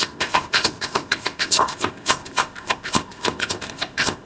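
Deck of oracle cards being shuffled by hand: a quick, uneven run of short crisp card clicks and snaps, about five or six a second.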